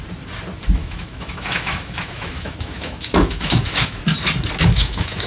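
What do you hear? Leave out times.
A small dog moving about as it searches.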